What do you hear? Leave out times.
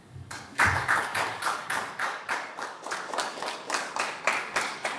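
Applause from a small audience.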